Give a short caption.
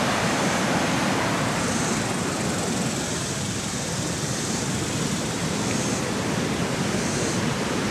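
Swollen, muddy floodwater pouring over a ledge and churning in rapids below: a steady, unbroken rushing.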